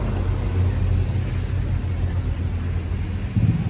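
A motor running with a steady low rumble and a faint, broken high whine. The rumble shifts and grows louder near the end.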